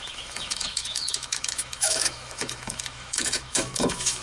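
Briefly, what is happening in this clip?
Utility knife slicing through a rubber exhaust hanger in short, scraping strokes with irregular clicks.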